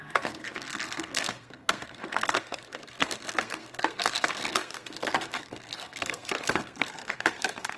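Clear plastic packaging bag crinkling and crackling irregularly as hands pull an action figure and its plastic parts out of it.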